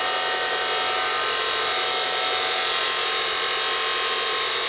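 Metal-cutting chop saws cutting through steel bar: an abrasive-wheel saw grinding through while a carbide-tipped blade saw cuts alongside. The sound is a steady, mostly high-pitched hiss.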